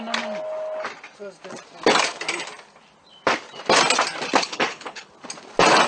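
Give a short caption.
A wooden plank door being battered and forced.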